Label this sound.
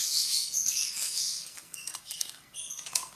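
lovebird chick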